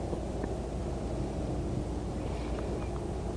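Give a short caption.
Outdoor ambience: a steady low rumble with a faint hum, like a distant engine or wind, and a few short faint knocks and clicks here and there.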